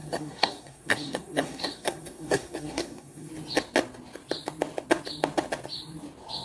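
Felting needle repeatedly stabbing loose wool fibres into a crocheted amigurumi, making small irregular clicks about two or three a second.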